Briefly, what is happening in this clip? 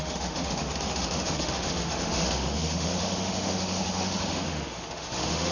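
Muscle-car V8 engines running loud and rumbling.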